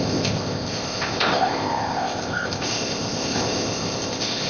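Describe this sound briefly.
Machinery noise on a van body assembly line with industrial robots.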